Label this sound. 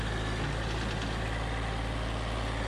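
engine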